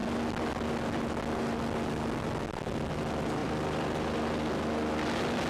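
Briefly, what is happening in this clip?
Airboat's engine and air propeller running loud and steady at speed.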